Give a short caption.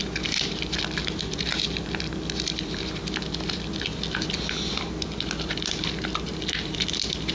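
Pembroke Welsh Corgi gnawing a dried beef Achilles tendon chew.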